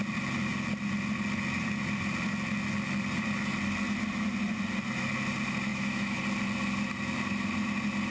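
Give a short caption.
Zlin aerobatic light aircraft's piston engine and propeller running loud and steady, heard inside the cockpit.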